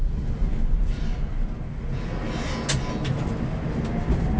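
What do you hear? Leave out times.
Tram running along its track, heard from the driver's cab: a steady low rumble of wheels on rails.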